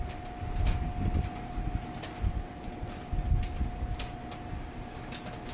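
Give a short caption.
Barbie doll box packaging being torn and crinkled by hand: irregular sharp crackles and rips of paper and plastic, over a steady thin hum.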